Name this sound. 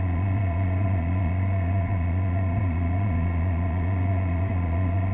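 boat engine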